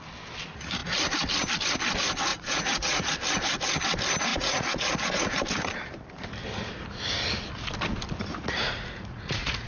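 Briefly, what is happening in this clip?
Pruning handsaw cutting through a tree limb in quick, even strokes.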